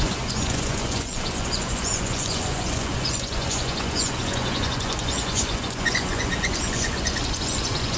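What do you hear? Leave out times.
Small songbirds chirping: many short high call notes and a few brief trills scattered throughout, over steady background noise.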